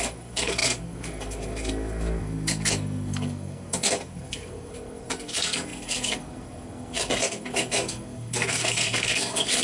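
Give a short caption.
Small hard objects clinking and clattering in irregular bursts: die-cast toy cars being rummaged through and gathered.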